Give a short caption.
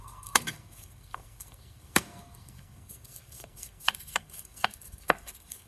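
Knife cutting on a cutting board.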